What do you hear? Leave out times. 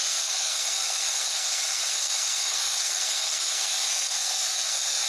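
Sawmill band saw running and ripping through a thick wood slab as it is fed by hand: a loud, steady, hissing whine.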